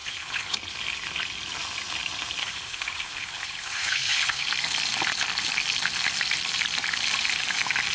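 Food frying in very hot oil, a steady crackling sizzle that grows louder about halfway through.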